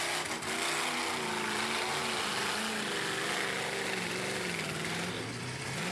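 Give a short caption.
Lifted mud trucks' engines revving hard as they plough through a mud pit.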